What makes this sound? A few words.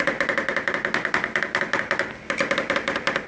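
metal spatula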